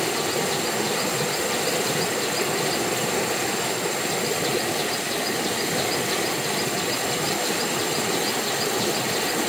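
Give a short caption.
Stream water running steadily, a constant rushing.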